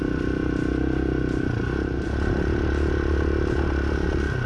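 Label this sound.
motorcycle engine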